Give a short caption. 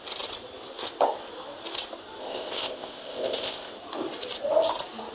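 Kitchen knife slicing through a red onion held in the hand, a short crisp crunch with each cut, eight or nine cuts in a steady run.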